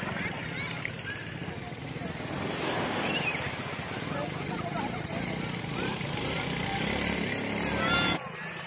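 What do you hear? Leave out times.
Voices of people talking and calling over a steadily running engine.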